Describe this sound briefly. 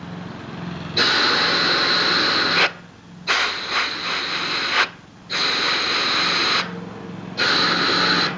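Handheld spot sandblaster that recovers its sand, hissing against a car's bare steel fender as it blasts rust off a small spot. It runs in five bursts.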